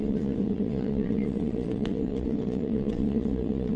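Cabin noise of an IndiGo Airbus A320-family jet taxiing: a steady engine and air-system drone with a constant hum over a low rumble. A single short click about two seconds in.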